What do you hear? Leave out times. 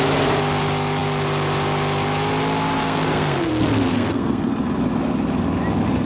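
Several gasser drag cars' engines idling and blipping the throttle in the staging lanes.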